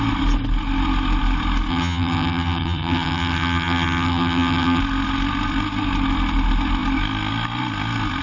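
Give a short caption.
Enduro dirt-bike engine running under way, its revs rising and falling again and again as the throttle is worked.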